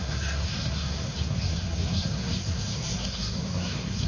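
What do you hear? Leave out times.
Outdoor ambience.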